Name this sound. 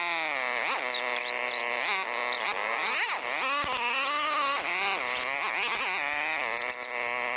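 ATV engine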